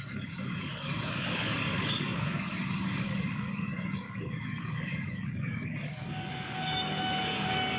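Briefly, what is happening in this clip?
Many motor scooter and car engines revving and pulling away together as a mass of traffic crosses the railway, a dense steady drone of small engines.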